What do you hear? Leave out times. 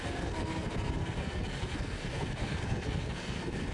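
Passenger train running at high speed, heard from aboard a coach: a steady loud rush of wheels, track and wind with clickety-clack.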